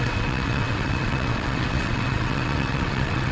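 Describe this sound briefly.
Fire engines running at a fire scene, a steady low engine hum with a faint high whine over a wash of noise.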